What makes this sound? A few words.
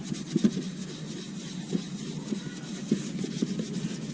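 scraping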